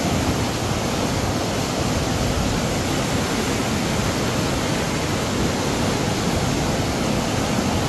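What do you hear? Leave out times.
Rushing water of a river swollen by heavy rain, a loud, steady, unbroken rush.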